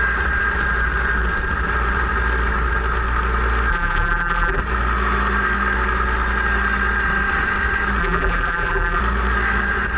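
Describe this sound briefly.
Kubota BX sub-compact tractor's three-cylinder diesel engine running steadily while it drives a front-mounted snowblower through heavy snow, with a steady high whine over the low engine rumble.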